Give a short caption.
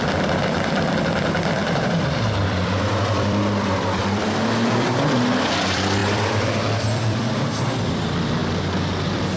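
Two diesel semi trucks drag racing at full throttle. A high turbo whistle climbs at the launch and holds.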